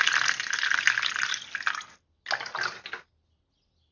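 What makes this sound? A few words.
brush scrubbing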